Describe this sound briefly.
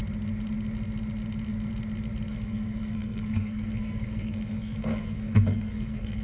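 The 1986 Corvette's LT4 small-block V8 idling steadily at a standstill.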